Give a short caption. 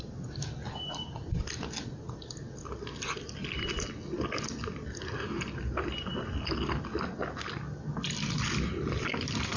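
A person eating instant noodles: soft chewing and mouth smacks, with two sharp clicks.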